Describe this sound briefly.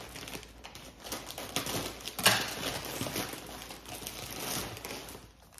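Plastic packaging rustling and crinkling as parcel items are handled and rummaged through.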